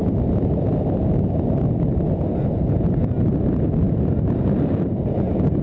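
Steady, loud wind rushing over the camera's microphone as a paraglider flies, a low rumble with no break.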